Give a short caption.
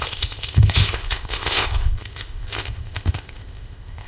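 Foil wrapper of a Pokémon trading card booster pack being crinkled and torn open by hand.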